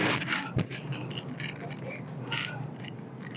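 Clothing being handled: cloth rustling and scraping in short bursts, with a sharp click about half a second in.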